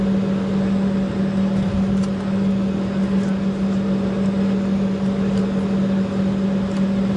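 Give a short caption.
Inside the cabin of an Embraer E-190 taxiing, with its twin GE CF34-10E turbofans at low taxi power: a steady low drone with a fainter higher tone above it and a wash of cabin air noise.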